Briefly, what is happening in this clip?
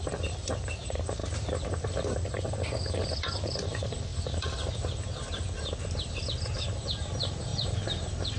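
Aluminium cooking pot, lid and metal tongs knocking sharply a few times.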